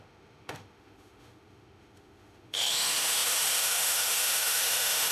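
Three short clicks, then a handheld electric angle grinder fitted with a new cutting disc is switched on about two and a half seconds in: it spins up with a brief rising whine and runs free at full speed with a steady high whine. For an angle grinder it is not especially loud.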